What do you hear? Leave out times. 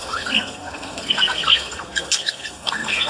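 Several budgerigars chattering: a steady stream of quick, high chirps and warbling calls, with brief wing flutters among them.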